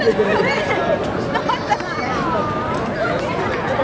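Crowd chatter: many voices talking over one another at once, none standing out.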